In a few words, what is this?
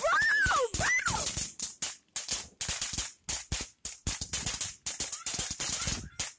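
firecrackers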